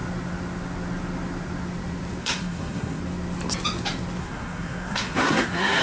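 Low steady hum with a single click and a few soft ticks, then near the end a couple of sharp, hissing breaths through the mouth from someone wincing as a costume contact lens goes in.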